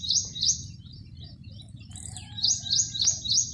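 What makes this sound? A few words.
bird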